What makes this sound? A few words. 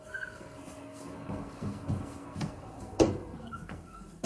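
cat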